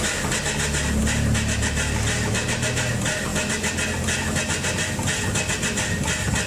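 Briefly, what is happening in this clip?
Steam train running: a loud, steady rumble and hiss.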